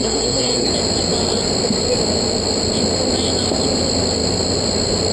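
Steady, high-pitched chirring of an insect chorus such as crickets, unbroken throughout, over a low even hum. Two light knocks come about one and a half and three and a half seconds in.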